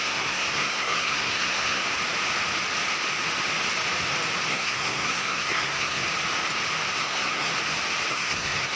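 Heavy rain pelting down on an asphalt road: a loud, steady hiss of drops striking the pavement.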